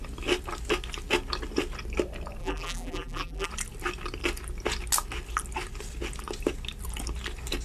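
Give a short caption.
Wet squelching and dripping as saucy shrimp are handled with gloved hands in a glass dish of seafood-boil butter sauce, with a metal spoon scraping and clinking against the glass. Many short clicks and crackles run over a steady low hum.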